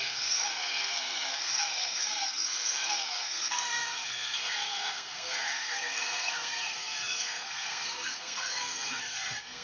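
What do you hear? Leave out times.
Angle grinder running with its abrasive disc pressed against the steel blade of a knife made from a broken brake disc.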